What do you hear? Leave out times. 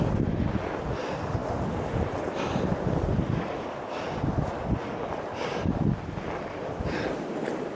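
Fat-tire e-bike rolling unpowered over packed, rutted snow, with its motor dead: steady tyre noise and wind on the microphone.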